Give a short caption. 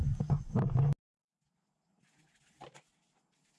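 Sandpaper scrubbed by hand over the edge of an alloy wheel rim, where the tyre bead seats, to clean and smooth it for a better seal.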